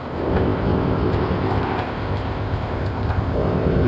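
City street ambience: a steady hum of road traffic with faint voices in the background.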